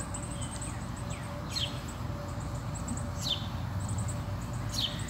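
A songbird repeating a short, high call that falls in pitch, about every second and a half, with faint very high chirps between the calls over low outdoor background noise.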